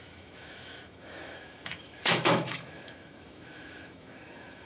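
Metal carburetor parts clinking as the float bowl is handled and taken off: a couple of light clicks about two seconds in, then a louder metallic jangle lasting about half a second.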